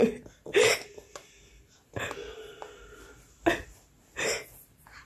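Baby making several short, breathy gasping sounds at irregular intervals, with a quieter drawn-out breath in the middle.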